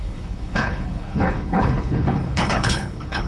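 Metal clanks and knocks from the steel doors and door fittings of a shipping container being opened, an irregular run of hits lasting about two and a half seconds, over a steady low rumble.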